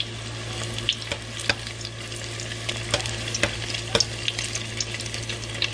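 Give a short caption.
Battered Korean corn dogs deep-frying in hot oil in a stainless steel pot: a steady sizzle full of small popping crackles.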